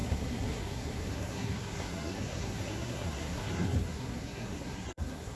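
Steady road and wind noise with a low rumble from a pickup truck driving at highway speed, heard inside the cab. The sound drops out for an instant near the end.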